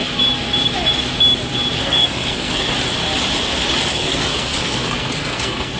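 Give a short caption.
Airport concourse ambience: a long row of nested luggage trolleys rolling and rattling past, with voices of passers-by and a steady hum.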